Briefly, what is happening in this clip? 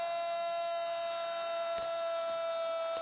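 A soldier's long, held parade shout: one steady sustained note that starts suddenly and sags slightly in pitch, with a few faint knocks in the background.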